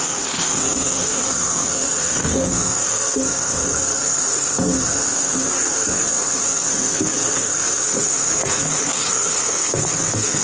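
Tripe stew simmering in a pan, a steady high-pitched hiss with scattered soft bubbling pops and the odd faint knock of a wooden spoon.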